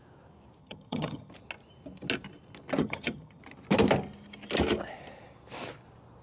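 Clanks and knocks of gear being handled and secured in a pickup truck bed, about eight sharp hits spread over a few seconds. The loudest comes about halfway through and rings briefly.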